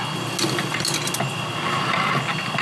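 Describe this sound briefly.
Scattered light clicks and taps of the removable plastic body panels of a 1/18 scale diecast Smart Fortwo model being handled.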